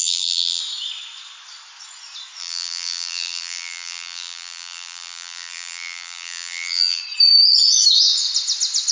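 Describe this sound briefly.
Songbirds singing.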